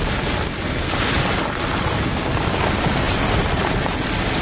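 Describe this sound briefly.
Hurricane-force wind blowing in a dense, steady rush that swells and eases with the gusts, with the wind battering the microphone.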